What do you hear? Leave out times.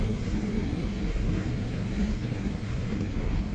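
Heavy wind rushing over the microphone of a motorcycle at freeway speed, a steady loud roar with the bike's engine running underneath.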